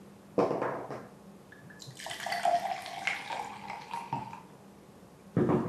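Red wine poured from a bottle into a wine glass, a gurgling pour of about two seconds. A knock comes about half a second in, and a short click follows just after the pour.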